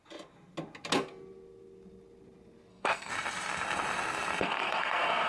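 A few light clinks, the loudest ringing on for about two seconds like china. About two and a half seconds in comes a sudden whoosh, then a hiss with crackling that grows steadily louder: a kettle heating toward the boil.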